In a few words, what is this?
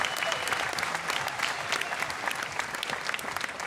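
applause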